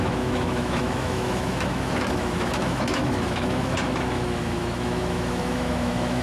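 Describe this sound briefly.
Hitachi Zaxis 670LCR excavator's Isuzu six-cylinder diesel running under working load, its note wavering slightly as the hydraulics swing and dig.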